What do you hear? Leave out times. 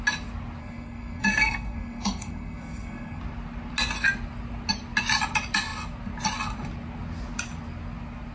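Metal fork and spoon clinking and scraping against a plate while eating noodles: scattered sharp clicks and short runs of clatter, over a faint steady hum.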